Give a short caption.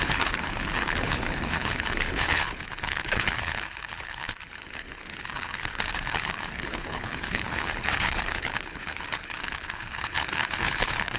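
Onboard sound of a 1/10-scale electric touring car (Xray T4) at racing speed: steady wind rush over the microphone and tyre rumble on the asphalt, with frequent small knocks from bumps and kerbs.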